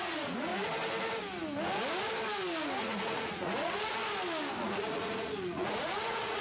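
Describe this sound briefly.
Motorcycle engine revved again and again.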